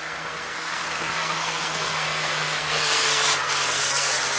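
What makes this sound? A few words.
car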